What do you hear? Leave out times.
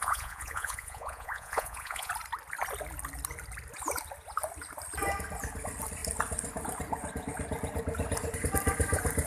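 Small splashes and water sounds of tilapia breaking the surface of a pond as they feed.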